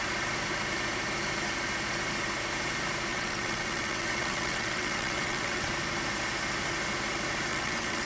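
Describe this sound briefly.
Steady mechanical hum of an idling engine, holding an even level throughout with a slow regular pulse underneath.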